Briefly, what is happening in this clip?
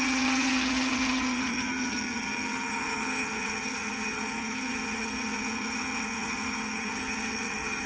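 Sport motorcycle engine at high revs, heard from an on-board camera while lapping a race track.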